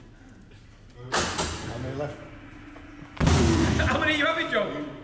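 A boxing-arcade punch-ball machine being struck: a thud about one and a half seconds in, then a much harder, louder blow to the pad about three and a half seconds in, with voices reacting right after.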